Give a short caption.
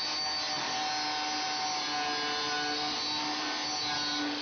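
Electric angle grinder with a grinding wheel running steadily against the steel of a tractor bucket, grinding the paint off down to bare metal to prepare it for welding.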